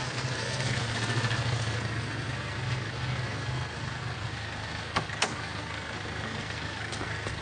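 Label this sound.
taxi engine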